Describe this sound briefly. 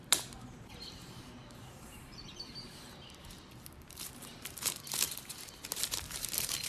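Clear plastic shrink-wrap being torn and peeled off a small cardboard product box, crinkling.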